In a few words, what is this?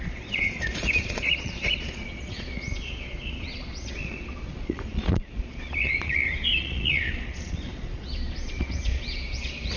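birds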